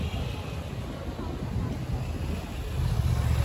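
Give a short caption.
Busy pedestrian street ambience: passers-by talking over a deep rumble that comes and goes.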